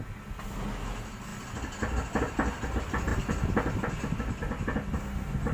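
Speakers of a stereo amplifier under repair giving a steady low hum, with a run of irregular crackles and pops from about two seconds in until near the end as the input wires are handled. This is the test of whether the formerly silent channel now passes sound.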